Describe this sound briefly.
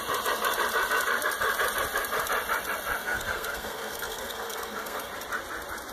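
Garden-scale model steam train running past on its track, a rapid rhythmic clatter.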